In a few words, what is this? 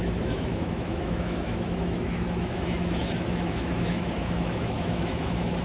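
engine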